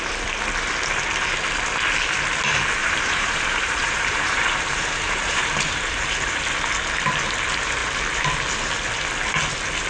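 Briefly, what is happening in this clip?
Chicken pieces and beef loaf slices frying in a pan with a steady sizzle.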